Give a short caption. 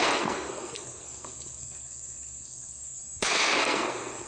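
A Webley Mk VI revolver firing .455 Webley cartridges.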